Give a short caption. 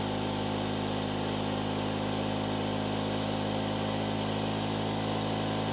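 Compressed air blasting from a blow gun on an air hose, blowing dust out of a tube television chassis.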